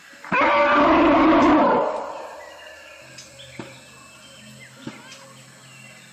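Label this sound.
elephant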